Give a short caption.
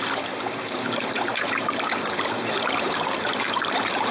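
Small waves lapping and splashing against shoreline rocks, full of small crackles and ticks, over a faint steady hum.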